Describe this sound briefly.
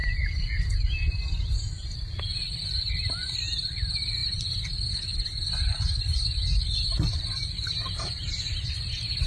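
Rural outdoor ambience.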